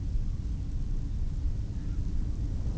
Green Ln, Malton, UK - under a hedge ... wind ... snow showers ...
under a hedge ... wind ... snow showers ... xlr SASS to Zoom H5 ... bird calls ... crow ... yellowhammer ... skylark ... pheasant ... buzzard ... taken from unattended extended unedited recording ...
England, United Kingdom